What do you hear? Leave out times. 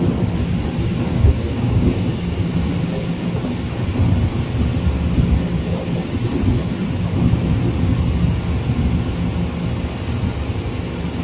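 Wind buffeting the microphone, a gusty low rumble, over a steady distant roar of jet airliners at the airport.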